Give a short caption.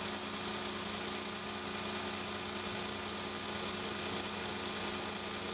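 Metal lathe running steadily with its spindle turning, the motor's hum overlaid by a steady high-pitched whine.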